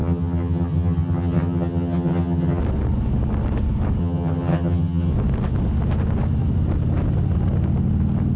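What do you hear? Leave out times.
Harley-Davidson V-twin motorcycle engine running at road speed, its low note rising and falling a little with the throttle, under steady wind noise on the microphone.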